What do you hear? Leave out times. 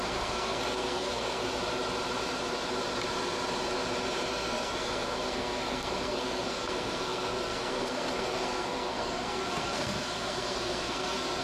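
Spray booth extraction fan running with a steady hum.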